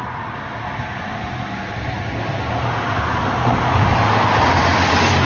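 A car approaching and passing close by: a rush of engine and tyre noise that grows steadily louder, loudest near the end.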